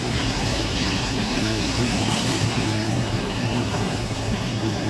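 A steady low engine hum, like a vehicle idling, with a constant hiss over it.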